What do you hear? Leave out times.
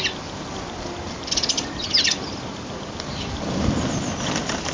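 Small birds singing and chirping: short high notes, many sweeping quickly downward, with a couple of fast trills, repeating with short gaps.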